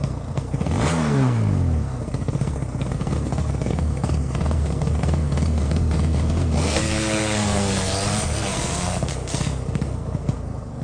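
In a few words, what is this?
motorcycle engine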